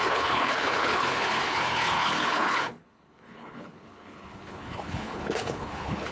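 Milwaukee Fuel compact cordless reciprocating saw cutting through the double-skinned sheet-steel rear quarter panel, a loud steady buzz that stops suddenly about two and a half seconds in. Faint clicks and handling noises follow.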